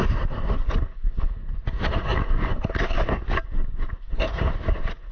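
Rapid, irregular rustling and crunching of movement through forest undergrowth, over a steady low rumble of wind on the microphone.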